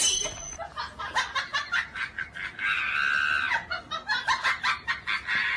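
Loud, high-pitched laughter: a quick run of cackles with a drawn-out shriek about two and a half seconds in.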